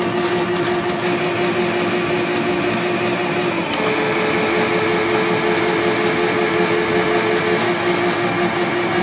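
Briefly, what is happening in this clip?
Small motor of a toy Miele washing machine running its drum with a steady hum.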